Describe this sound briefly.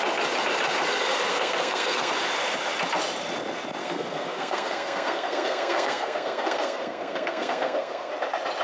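Electric trains at a station platform.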